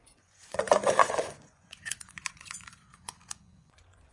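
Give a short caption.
Food-preparation handling sounds.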